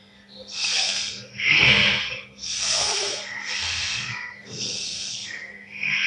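A woman breathing hard in and out, six breaths about a second apart, paced with lifting and lowering both legs in a lying leg-raise exercise.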